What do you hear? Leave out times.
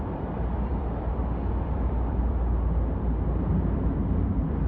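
Metro train running, heard from inside the carriage: a steady, loud low rumble.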